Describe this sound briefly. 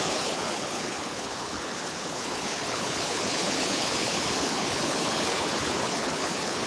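Small Gulf of Mexico waves breaking and washing up the sand at the water's edge.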